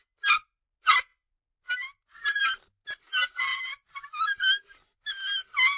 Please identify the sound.
Sound effects > Objects / House appliances
Soap tray sliding (annoying sound) 2
Subject : Sliding a plastic soap tray against the bathroom sink, to make this stringent/strident sound. Date YMD : 2025 04 22 Location : Gergueil France. Hardware : Tascam FR-AV2, Rode NT5 Weather : Processing : Trimmed and Normalized in Audacity.
NT5, soap-tray